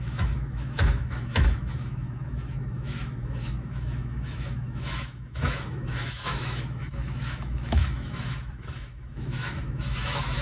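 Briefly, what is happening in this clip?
Handling noise from nail tools being worked by hand: soft rustles and light knocks.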